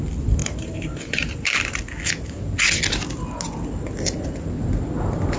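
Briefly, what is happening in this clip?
Red craft paper faintly rustling and crackling as fingers fold it into a cone, in a handful of short, scattered crackles.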